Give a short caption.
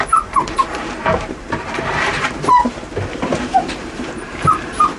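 Border collie puppies giving a string of short, high squeaks and whimpers while they wrestle, with scuffling in the bedding.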